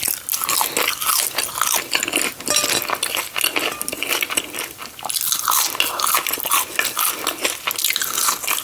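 Close-miked chewing and wet mouth sounds of eating ketchup-dipped french fries, a quick run of small clicks and smacks.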